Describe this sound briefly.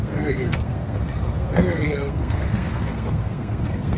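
Steady low rumble of a boat's engine mixed with wind on the microphone.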